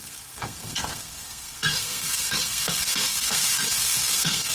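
Chopped onion and pepper sizzling in hot oil in a wok, with a metal utensil knocking and scraping against the wok as they are stirred, about three knocks a second. The sizzle jumps louder about two seconds in.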